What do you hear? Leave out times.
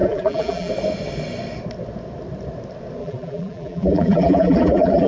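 Scuba diver breathing through a regulator underwater, four breaths in all.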